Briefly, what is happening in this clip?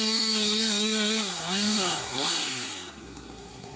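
Husqvarna 560XP two-stroke chainsaw with a ripping chain, running at full throttle in three spells. Its pitch sags and recovers as it cuts into wood. Between spells the engine drops back to idle.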